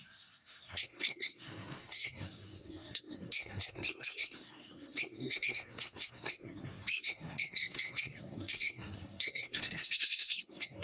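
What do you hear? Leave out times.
Lovebirds chirping.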